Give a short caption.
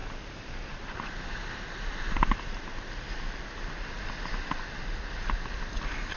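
Ocean surf washing on a rocky shore, with a few small clicks and scuffs from fishing tackle being handled.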